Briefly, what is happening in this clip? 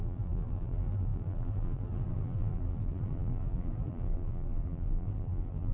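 Steady road and engine noise inside a moving vehicle's cabin, with tyres running on a wet road.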